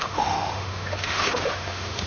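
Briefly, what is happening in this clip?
River water splashing and sloshing around a salmon held by the tail in the shallows as it is released, with a few short splashes.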